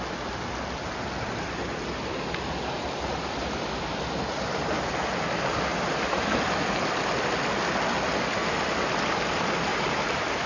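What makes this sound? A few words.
stream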